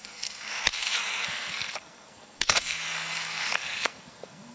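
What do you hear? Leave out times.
Rifle shots fired at a herd of snow sheep, about a dozen sharp cracks at uneven intervals, with a rushing hiss between them.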